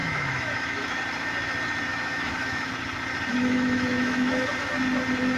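Concrete pump truck running steadily while pumping concrete through its boom, with a steady mechanical hum and whine; a low tone falls briefly at the start and the engine note strengthens a little over halfway through.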